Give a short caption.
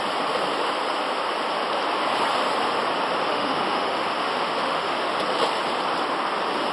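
Steady hiss and wash of sea surf against a rocky shore, even and unbroken.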